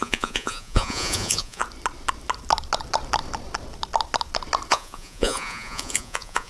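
ASMR mouth sounds: a quick run of wet mouth clicks and smacks, several a second, with a short hissing stretch about a second in.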